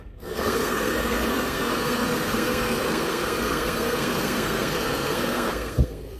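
A small electric air blower runs with a steady, loud rush of air for about five seconds, then switches off. A single sharp knock follows just after.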